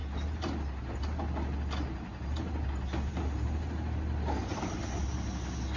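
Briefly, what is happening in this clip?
Automated side-loader garbage truck running steadily while its arm lifts and dumps wheeled carts into the hopper.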